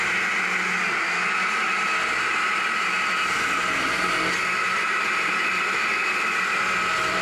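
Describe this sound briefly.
Chainsaw running at high revs, its bar nose cutting into a small log.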